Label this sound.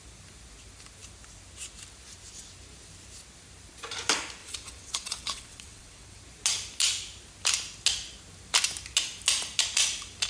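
peeler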